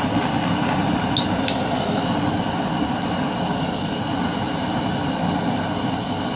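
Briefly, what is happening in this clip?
Handheld butane torch burning with a steady rushing hiss as its flame plays on a liquid-filled glass light bulb.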